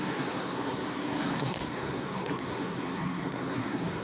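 Room background with a steady low electrical hum, a single sharp click at the very start and a brief soft rustle a little under two seconds in.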